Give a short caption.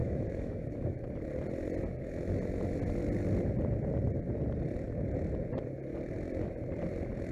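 Quad bike (ATV) engine running while riding a dirt track, the revs rising and falling with the throttle.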